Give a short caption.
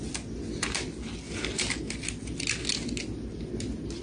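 Small plastic clicks, taps and rustles from handling a steering-column clock spring (airbag coil spring) as its flat ribbon cable and plastic cover disc are fitted together.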